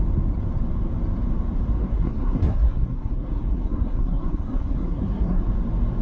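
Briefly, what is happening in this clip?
A car being driven: steady, unbroken road and engine noise that is heaviest in the low end, a constant low rumble.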